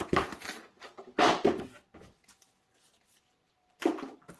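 Rustling and clattering as plastic-wrapped cardboard packaging is handled, with one sharp, loud knock about one and a half seconds in and a short rustle near the end.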